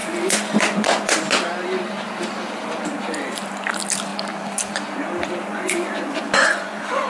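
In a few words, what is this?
clicks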